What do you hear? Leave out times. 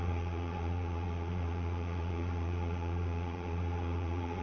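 Fishing boat's engine running steadily under way, a loud low drone over the rush of water in the wake.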